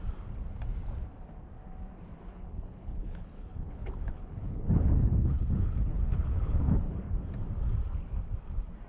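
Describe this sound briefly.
Wind buffeting the microphone in gusts over choppy open lake water lapping around a small boat.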